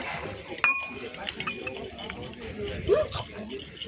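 Outdoor table ambience with murmuring voices and a sharp clink of tableware about a second in, followed by a fainter ring. Just after three seconds comes a short rising cry.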